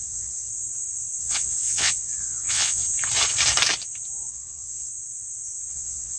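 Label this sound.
rooster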